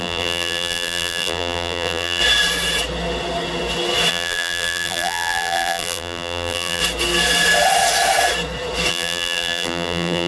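Bandsaw cutting a block of 2x2 select pine, the blade's cutting sound starting and stopping in stretches of one to two seconds as the block is fed in and backed off along the curves of the profile.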